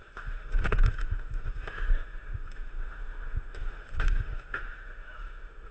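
Inline skates rolling on an indoor sport-court floor, with a steady rush of motion noise on a body-worn camera. Sharp clacks of hockey sticks and puck on the floor come in a cluster about half a second in and again around four seconds in.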